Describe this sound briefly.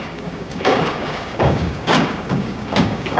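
Footsteps on a stage floor.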